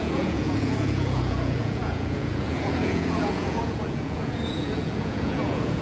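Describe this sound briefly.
A group of men's voices chanting together, over steady street traffic noise.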